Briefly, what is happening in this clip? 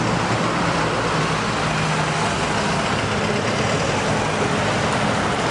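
Steady roadside traffic noise.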